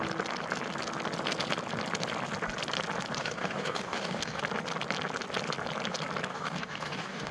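A pot of seafood noodle soup boiling on a portable tabletop gas stove: a steady, dense bubbling crackle.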